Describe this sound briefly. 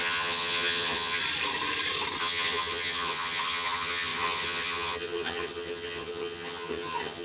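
Oil and food sizzling in an aluminium pot over a wood fire, a steady high hiss.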